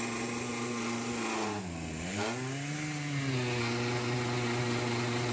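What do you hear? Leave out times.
A Stihl MS880 two-stroke chainsaw with a 64-inch bar, mounted in a chainsaw mill, runs under load as it rips a slab through an oak trunk.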